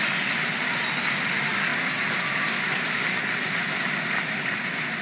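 Large crowd applauding, a steady wash of clapping that eases slightly near the end.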